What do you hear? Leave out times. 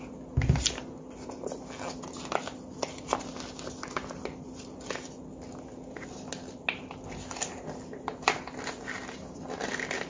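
Plastic sauce pouches crinkling and rustling as they are torn open and squeezed out over the trays, in many short bursts.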